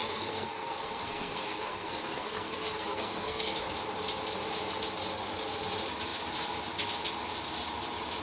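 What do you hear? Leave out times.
Shower running: a steady spray of water.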